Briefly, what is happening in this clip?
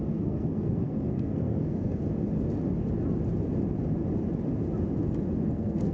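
Airbus A320 cabin noise during the takeoff roll and climb-out.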